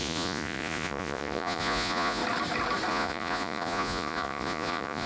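Italian sausages sizzling loudly in a hot skillet over a gas burner, the fat hissing and crackling as they brown. The sizzle picks up about a second in.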